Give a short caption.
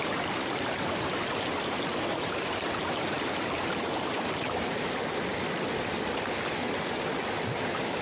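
Shallow rocky stream running steadily, a constant even rush of water over stones.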